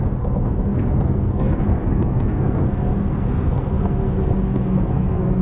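Riding noise from an e-bike under way: steady wind buffeting the microphone over road rumble, with a steady low hum and a few faint ticks.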